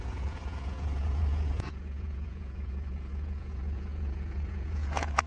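A car engine idles with a low steady hum while the tyre crushes brittle plastic. A few sharp cracks come right at the start, from a plastic skull mask. A rapid cluster of sharp cracks and snaps comes about four and a half seconds in, from a plastic rainbow spring toy.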